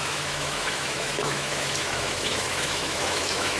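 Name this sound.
frying ghee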